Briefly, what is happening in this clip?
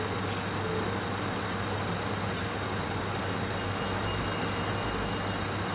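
Steady low hum of distant road traffic.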